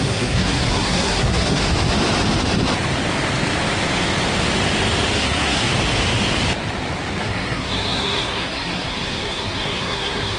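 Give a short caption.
Steady rushing of a rain-swollen, flooded stream, a dense even hiss of fast muddy water with rain.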